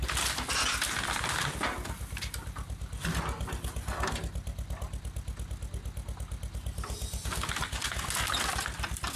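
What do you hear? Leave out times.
Ursus C-330 tractor's two-cylinder diesel engine running with a steady low chugging beat while a tractor-mounted excavator arm breaks down an old wooden shed. Timber boards crack, splinter and crash in several loud bouts as the shed gives way.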